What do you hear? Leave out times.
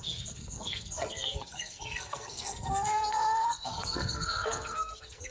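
Small wild songbirds chirping with many short, quick calls at a banana feeder, while domestic chickens cluck nearby.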